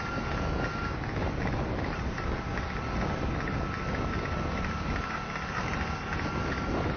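Wind buffeting the microphone over the rumble of a moving vehicle, with a thin steady high whine that drops out briefly about half a second in.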